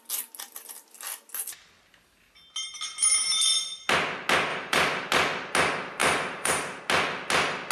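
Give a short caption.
A utility knife scrapes out tile grout in quick strokes.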